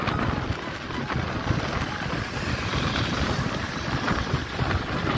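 Wind rushing over the microphone of a moving motorcycle, a steady noisy rush with the road and engine noise mixed in underneath.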